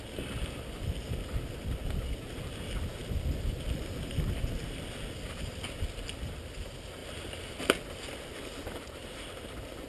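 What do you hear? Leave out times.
Mountain bike ridden fast down a dirt forest trail, heard from a camera mounted on the bike: a steady low rumble of tyres and wind on the microphone. Two sharp knocks from the bike jolting over bumps.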